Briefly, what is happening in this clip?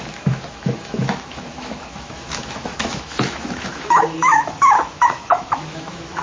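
Three-week-old Cavalier King Charles Spaniel puppies whimpering and squeaking.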